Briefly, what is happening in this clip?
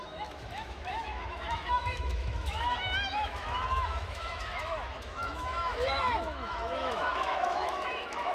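Indoor handball match in play: players' shoes squeaking on the court floor, with shouts and chatter from players and the small crowd.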